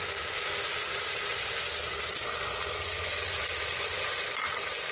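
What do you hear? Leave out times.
Onion masala sizzling in mustard oil in an open aluminium pressure cooker as chopped tomatoes go in.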